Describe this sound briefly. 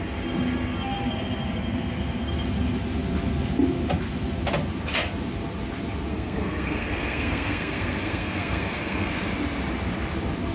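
Mitsubishi elevator traction machine running on a test run after work on its rotary encoder, a steady mechanical rumble with faint hum.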